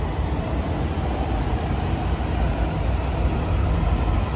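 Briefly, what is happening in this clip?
MRT Kajang Line metro train pulling into an elevated station platform.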